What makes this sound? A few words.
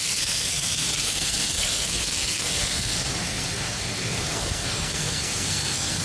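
waterfall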